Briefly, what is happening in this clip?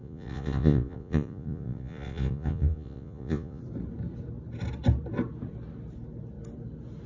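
Scissors snipping and scraping through cloth in irregular strokes.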